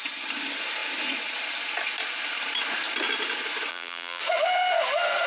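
Sel roti, rings of rice-flour batter, frying in hot oil in a pan with a steady sizzle, and a few sharp clicks. Near the end a long sound slides down in pitch.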